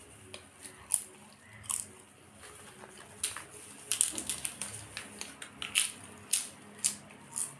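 Crisp papad crunching as it is broken by hand and chewed, in sharp, irregular crackles.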